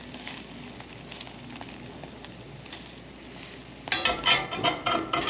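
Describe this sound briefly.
Eggs sizzling in a cast-iron skillet on a propane camp stove.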